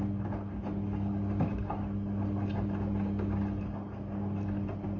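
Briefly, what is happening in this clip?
Front-loading washing machine tumbling a load of wet clothes in the wash cycle: a steady motor hum over the noise of the turning drum and laundry.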